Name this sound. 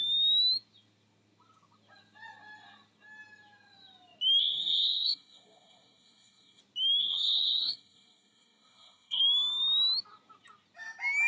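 magpie-robin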